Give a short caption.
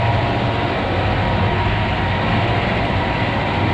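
Heavy diesel engine of a construction machine running steadily at idle.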